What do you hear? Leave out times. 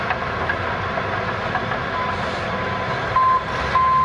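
Caterpillar 769 off-highway haul trucks' diesel engines running under load, the pitch rising and falling with the revs.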